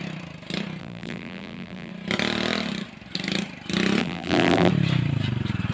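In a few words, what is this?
motorcycle exhaust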